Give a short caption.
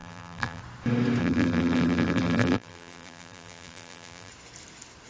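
A click.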